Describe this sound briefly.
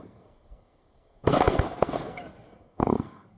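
A 500-gram 'Midnight Sun' consumer firework cake firing shot after shot of flaming balls and reports.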